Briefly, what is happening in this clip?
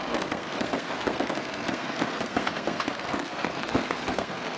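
Daytime fireworks barrage.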